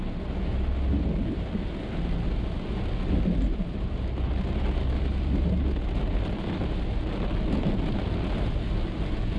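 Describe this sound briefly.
Heavy rain drumming on a car's roof and windshield, heard from inside the cabin, over a low rumble.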